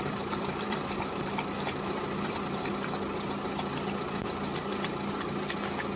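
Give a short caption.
A steady mechanical hum like an idling engine, with many faint quick clicks over it from an animal lapping water out of a plastic tub.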